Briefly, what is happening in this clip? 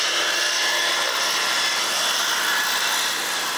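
Radio-controlled scale model helicopter flying: a steady whine from its motor and rotors, shifting in pitch as it manoeuvres.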